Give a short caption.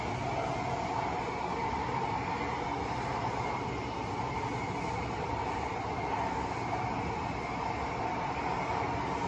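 Running noise inside the carriage of a Singapore Thomson-East Coast Line metro train under way between stations.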